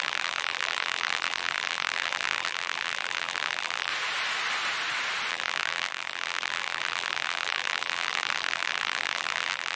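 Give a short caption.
Rain falling steadily, a continuous even hiss of a downpour.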